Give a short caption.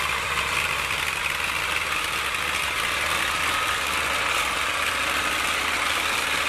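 Massey Ferguson tractor's diesel engine running steadily.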